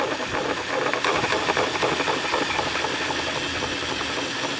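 Cordless drill running in reverse, its hole saw grinding slowly through a carpeted door panel: a steady motor whir with rattly scraping. The saw is still in the carpet and foam and not yet through.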